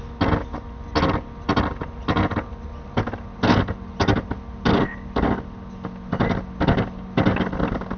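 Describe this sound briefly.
A homemade sewer inspection camera being pushed along a sewer pipe.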